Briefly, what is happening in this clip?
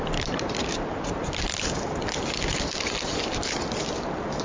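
Adhesive bandage wrapper being torn open and its paper backing peeled off.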